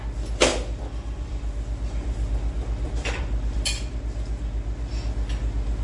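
Kitchen handling knocks: two sharp metal knocks about half a second apart near the start as a spoon and an emptied tin can are set down on the counter, then a couple of lighter clicks. Under them runs a steady low hum that pulses several times a second.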